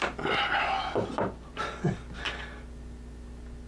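A plastic bottle cap cracking and crumbling under a wooden block pressed down hard to force a watch caseback on. A sharp crack, about half a second of crunching, then four more sharp cracks over the next second and a half.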